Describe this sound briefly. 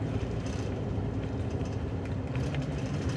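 City bus driving, heard from inside at the front of the cabin: a steady hum over low engine and road rumble.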